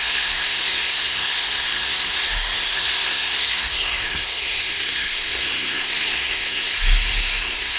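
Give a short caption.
Handheld plumbing torch burning with a steady hiss while heating copper pipe fittings for soldering.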